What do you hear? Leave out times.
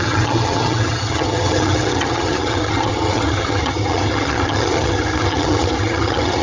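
Board being sanded on a drill-press oscillating spindle sander: the wood rubbing against the spinning sanding drum.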